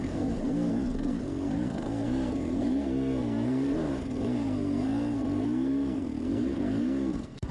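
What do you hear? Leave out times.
Dirt bike engine under riding, its revs rising and falling again and again as the throttle opens and closes, heard close up from a helmet-mounted camera.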